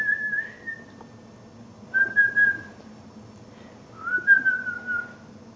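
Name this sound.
whistling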